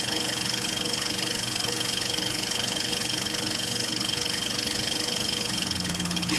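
Steady machine-like hum made of several held tones. Its low end shifts about five and a half seconds in, and a sharp click comes near the end.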